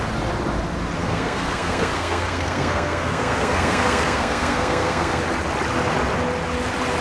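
Small waves washing onto a stony beach, with wind on the microphone.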